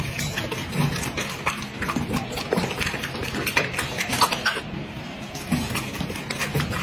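A dog eating hand-fed chunks of juicy fruit: chewing and lip-smacking, many quick irregular smacks.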